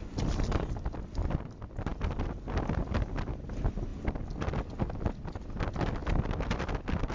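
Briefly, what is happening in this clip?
Loud, gusting wind buffeting the microphone during a ride on an inflatable donut tube, with many quick knocks.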